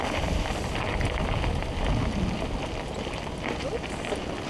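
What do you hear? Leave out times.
Mountain bike rolling along a dirt singletrack, heard from a helmet-mounted camera: a steady rumble of tyres and wind on the microphone, with scattered clicks and knocks as the bike rattles over bumps.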